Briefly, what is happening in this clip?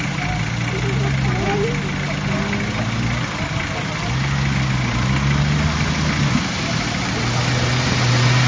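Engine of an off-road 4x4 running at low revs, its pitch rising and falling in several stretches as it crawls down a muddy slope. Faint voices of onlookers can be heard in the background.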